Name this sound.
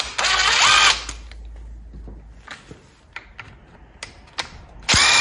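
power drill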